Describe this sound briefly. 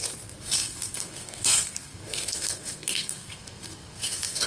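Metallic slime being stretched, folded and pressed by hand, giving an irregular stream of small crackles and pops.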